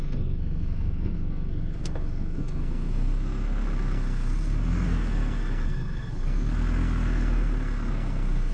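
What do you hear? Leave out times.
Ute's engine running as it drives across soft, muddy ground, heard from inside the cab as a steady low rumble.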